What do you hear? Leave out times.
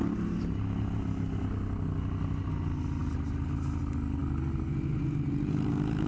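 Motorcycle engine running under way on a gravel road, its pitch rising and falling gently with the throttle over steady wind and tyre noise.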